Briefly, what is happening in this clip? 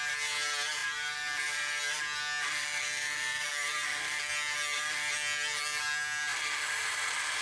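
A Braun Series 7 360 Flex electric shaver running with a steady hum, its head rasping as it cuts tough dry stubble.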